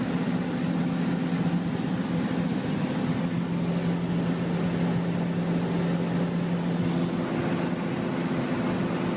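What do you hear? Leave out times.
Rotax 912ULS flat-four engine and propeller of a Zenair Zodiac 601XL-B light aircraft running steadily at cruise power, heard inside the cabin as a loud, even drone over rushing airflow.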